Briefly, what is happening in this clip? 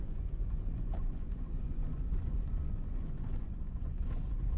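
Steady low engine and road rumble heard inside the cabin of a moving Nissan car, with a few faint ticks and rattles.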